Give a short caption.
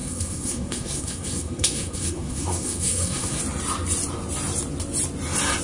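Hands rubbing aftershave balm into the face, neck and beard: faint skin-on-skin and hand-through-beard rubbing, with a few soft taps.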